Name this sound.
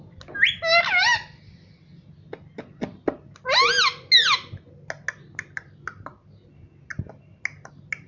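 parakeet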